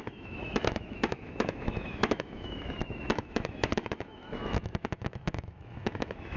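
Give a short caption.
Fireworks display: shells bursting in a rapid, continuous barrage of loud bangs, with short falling whistles now and then.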